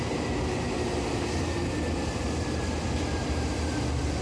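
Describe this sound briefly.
Seibu 2000 series electric commuter train heard from inside the car while running, with a steady rumble of wheels on rail and a few sharp clicks. The running sound carries the knock of a flat spot worn on a wheel.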